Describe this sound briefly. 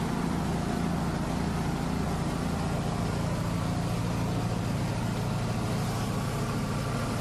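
Multi-purpose chopper-shredder machine running steadily under load.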